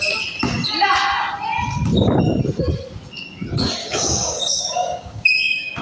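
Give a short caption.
Basketball game on a concrete court: the ball bouncing, sneakers squeaking in short high chirps, and players calling out to each other.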